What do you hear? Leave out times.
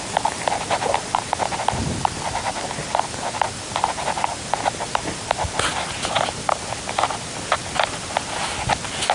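Irregular crackling and rustling of a person walking through grass, footsteps and stems brushing past, picked up close by a handheld phone.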